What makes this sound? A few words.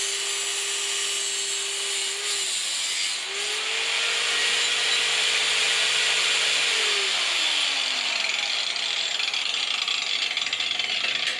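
angle grinder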